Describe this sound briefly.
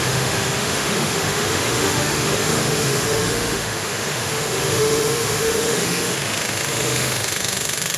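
Off-road buggy engine running while driving, a steady small-engine drone under a constant noisy rush.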